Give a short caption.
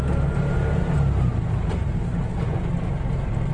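A car driving: a steady low rumble of engine and road noise.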